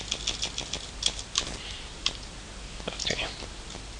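Computer keyboard typing: quick key clicks, a rapid run of presses in the first second, scattered single presses, then a short flurry a little after three seconds.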